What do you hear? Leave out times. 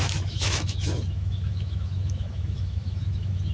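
Outdoor ambience: a steady low rumble with scattered faint, high bird chirps.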